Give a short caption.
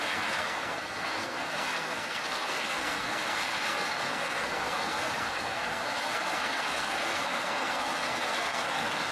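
The bulk freighter CSL Assiniboine's hull breaking through harbour ice: a steady rushing, crushing noise that grows louder as the ship comes alongside, with a faint steady hum underneath.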